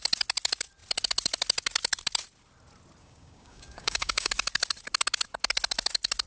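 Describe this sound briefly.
Hand-forged steel chisel struck rapidly with a hammer, its point chipping into rock.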